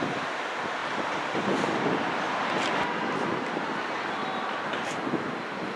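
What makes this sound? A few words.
traffic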